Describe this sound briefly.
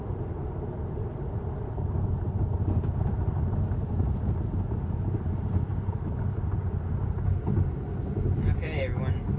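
Tyre and wind noise inside a Tesla's cabin at highway speed.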